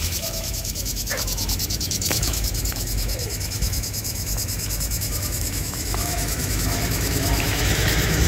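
Evening outdoor ambience: a high, fast, even pulsing of insects such as crickets, over a low rumble, with a few faint short calls in the distance.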